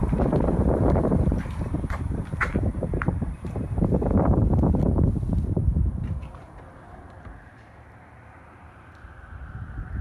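Wind buffeting the microphone in two long gusts, then dying down to a quieter hiss about six seconds in, with a few faint clicks scattered through.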